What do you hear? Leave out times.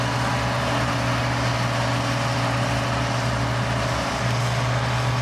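MB-Trac 1500's six-cylinder turbo diesel running steadily under load while the tractor pulls a PTO-driven power harrow and seed drill, with the constant clatter of the working implements.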